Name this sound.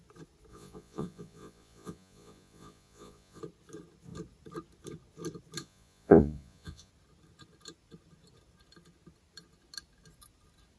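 carburetor parts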